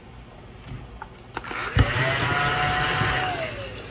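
A small motor spins up about two seconds in, runs steadily with a whir, and winds down near the end. A couple of faint ticks come before it.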